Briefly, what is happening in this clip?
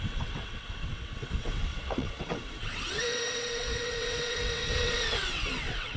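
Electric fishing reel motor winding in line in three spells, each spinning up to a steady whine and winding down again.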